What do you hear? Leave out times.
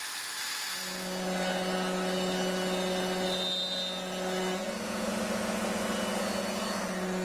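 A handsaw cutting wood in quick even strokes.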